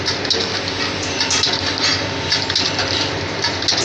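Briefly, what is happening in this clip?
Automatic pill loader machine running.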